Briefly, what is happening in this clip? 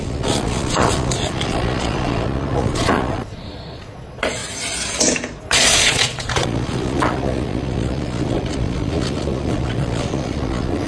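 Knife chopping vegetables on a bamboo cutting board: scattered knocks over a steady low hum.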